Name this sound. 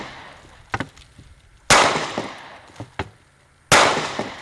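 gunshot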